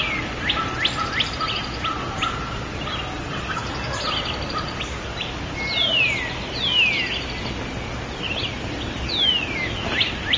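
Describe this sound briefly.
Wild turkey gobblers gobbling, faint, in several rattling bursts.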